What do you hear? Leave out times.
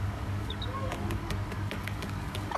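Hen and her few-days-old chicks in a cardboard box: scattered soft peeps from the chicks and a few low clucks from the hen, with occasional short taps, over a steady low hum.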